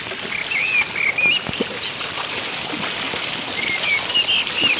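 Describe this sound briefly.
Steady water sound of a swimming pool, a soft even hiss of lapping water, with small birds chirping briefly a few times.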